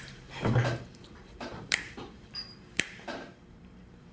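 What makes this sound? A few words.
clicks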